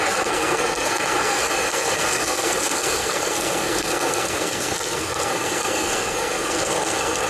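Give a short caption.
Sausage sizzling in a frying pan, a steady hiss.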